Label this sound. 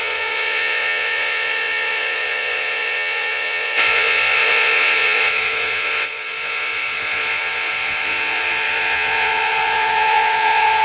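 CNC router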